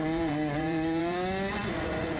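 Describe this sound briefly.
Rok Shifter kart's 125cc two-stroke engine at race speed.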